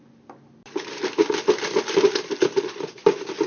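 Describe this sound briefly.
Foil blind bags shaken and tumbled around inside a plastic bucket to mix them up.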